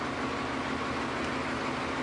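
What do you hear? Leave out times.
Chevy P30 step van's 5.7-litre V8 idling steadily.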